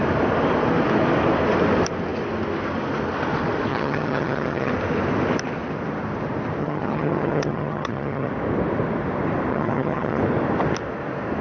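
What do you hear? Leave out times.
Steady noise of idling diesel truck engines, its level stepping abruptly up and down several times.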